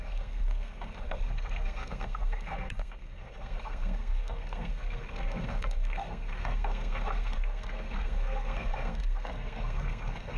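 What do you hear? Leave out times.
Water sloshing and splashing close by as sprint kayak paddles dig in and pull through the water, with irregular splashes over a constant low rumble of water and wind on the microphone.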